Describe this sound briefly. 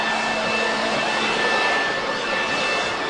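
Corded electric leaf blower running steadily: a rushing blast of air with a high-pitched motor whine.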